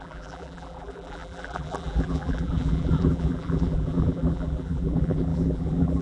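Wind buffeting the microphone: a low rumble that comes up about two seconds in and holds, with faint voices under it.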